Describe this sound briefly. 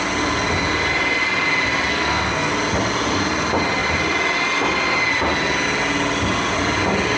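Corded rotary buffer running steadily at a low speed setting, its motor giving a steady high whine while the polishing pad rubs polish across an oxidized aluminum aircraft panel. A few short, light knocks come at irregular moments.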